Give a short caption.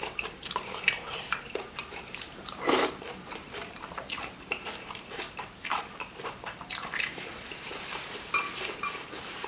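Close-up eating sounds of noodles and bakso meatball soup: slurping and chewing, with a spoon and fork clicking against ceramic bowls.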